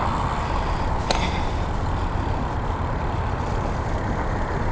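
Steady rushing noise of riding a bicycle at speed: wind buffeting an omnidirectional microphone, with tyre and road noise underneath, and a single brief click about a second in.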